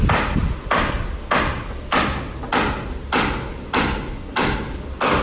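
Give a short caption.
Steel hammer driving a nail through a 2x3 timber purlin into a roof rafter.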